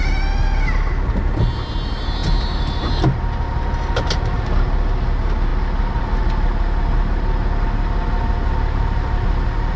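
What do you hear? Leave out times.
Tractor engine running steadily, heard from inside the cab, with a steady whine over its low drone.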